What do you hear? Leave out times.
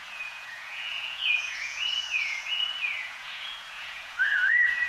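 Wild birds singing.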